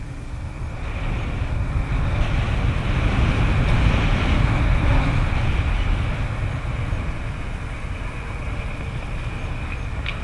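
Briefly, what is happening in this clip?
Downhill mountain bike on a dirt trail.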